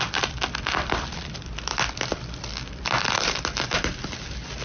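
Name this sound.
plastic packaging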